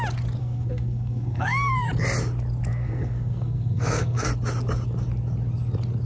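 Newborn kitten mewing twice, about two seconds apart: each a short, high cry that rises and then falls in pitch.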